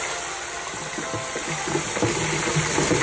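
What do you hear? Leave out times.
Battered lobster tails deep-frying in a basket of hot oil: loud, steady sizzling.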